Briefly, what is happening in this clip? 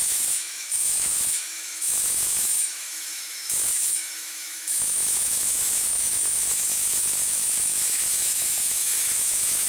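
Electric chipping hammer with a dust-shrouded chisel breaking up ceramic floor tile and thinset.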